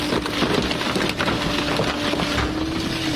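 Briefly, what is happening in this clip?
A bulk-waste garbage truck's engine runs at raised speed under dense crackling and crunching as its hydraulic packer crushes bulky waste.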